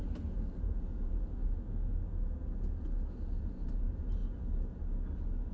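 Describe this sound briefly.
Liebherr LTM mobile crane's diesel engine running steadily, heard from inside the operator's cab: a low rumble with a faint steady whine above it.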